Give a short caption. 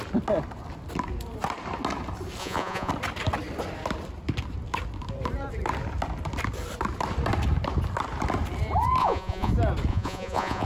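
Paddleball rally.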